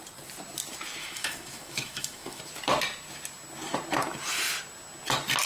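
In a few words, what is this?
hex key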